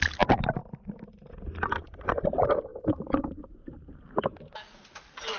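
Kayak being paddled close to the microphone: irregular knocks and clunks of the paddle and hull, with low water rumble. About a second before the end, a hiss of splashing water builds up.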